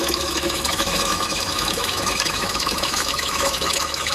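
Water pouring from a plastic jug into a car's windshield washer fluid reservoir, a steady splashing pour with no break.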